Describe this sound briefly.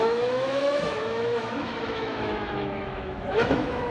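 Ferrari 458's V8 engine running at a steady note.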